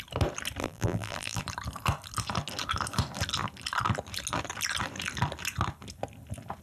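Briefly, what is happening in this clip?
Close-miked chewing and crunching of raw seafood (horn conch, sea squirt and scallop sashimi).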